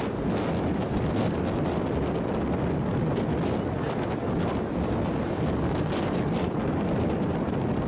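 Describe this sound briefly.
Strong wind buffeting the microphone in a steady rush, with surf breaking on the shore underneath.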